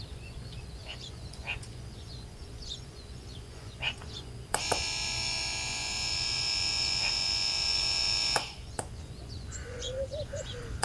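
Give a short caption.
Small brushed DC motor with a collet chuck, switched on and off by a push-button MOSFET circuit.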